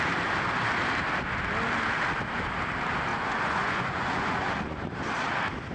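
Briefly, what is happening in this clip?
Steady, loud road traffic noise: cars running on the bridge roadway, an even hiss with a low rumble.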